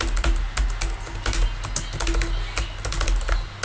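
Fast, continuous typing on a computer keyboard: a quick, irregular run of key clicks, over a steady low hum.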